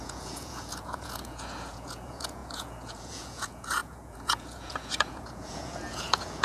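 Knife filleting a pejerrey (silverside) on a small cutting board: soft scraping and crunching as the blade cuts through the fish, with sharp clicks of the blade against the board coming more often in the second half, over a steady low rumble.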